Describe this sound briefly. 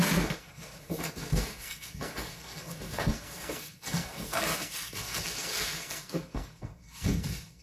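A cardboard box being opened and plastic-wrapped packs of toilet-paper rolls rustling as they are handled.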